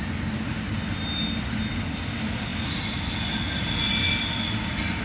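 Freight train rolling past: a steady low rumble of cars on the rails, with faint thin high wheel-squeal tones.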